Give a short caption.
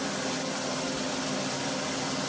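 Roll WOODY single-disc parquet floor sander running steadily as it sands maple parquet: an even motor hum over a steady hiss.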